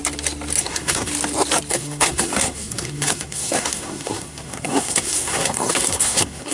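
Plastic center-console trim panel around the gear lever being pried up and worked by hand: a run of irregular clicks, taps and rattles from the plastic trim and its clips.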